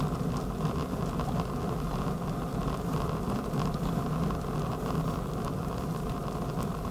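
Bicycle riding along an asphalt road: steady rolling and wind noise at the handlebar-mounted camera, heaviest in the lows, with faint scattered ticks.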